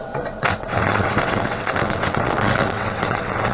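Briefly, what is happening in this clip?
Electric arc welding of steel bars.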